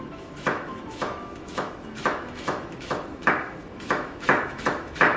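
Kitchen knife slicing a Japanese long green onion (negi) on a plastic cutting board: a steady run of knocks of the blade on the board, about two a second, a little quicker near the end.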